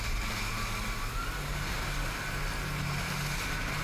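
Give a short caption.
Jet ski engine running at speed.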